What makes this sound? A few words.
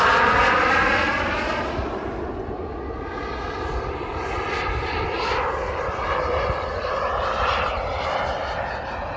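model jet turbine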